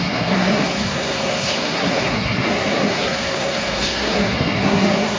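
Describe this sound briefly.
Automatic paint spraying machine running: a steady machine hum under the hiss of its spray guns.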